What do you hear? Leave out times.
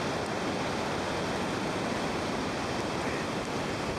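Whitewater rapid rushing steadily over rocks on a river: a loud, even noise of churning water with no break.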